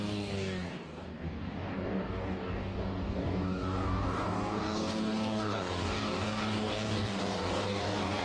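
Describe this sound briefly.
Racing motorcycle engines at high revs as bikes pass one after another, the pitch sliding up through the gears and falling away, swelling and fading with each pass.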